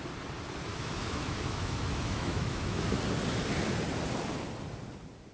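Ocean waves and wind on open water, a steady wash that swells and then fades out near the end.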